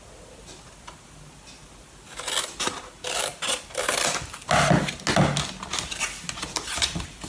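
Scissors snipping through teal cardstock to cut off the corner of an album cover, a run of short cuts and paper rustles starting about two seconds in, the loudest about four and a half seconds in.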